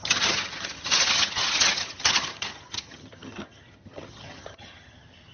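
Cardboard toy box being handled and turned over: a run of rustling, crinkling noises for about three seconds, fading to faint rubbing near the end.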